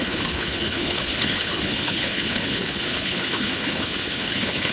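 Steak and onion sizzling in a frying pan: a steady hiss with scattered small crackles.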